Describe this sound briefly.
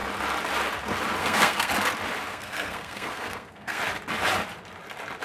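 Crumpled packing paper rustling and crinkling as a hand digs through it inside a cardboard box.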